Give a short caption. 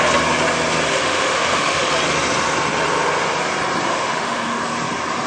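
Diesel excavator engine running steadily under working load, with a couple of sharp knocks as it digs and shifts rubble.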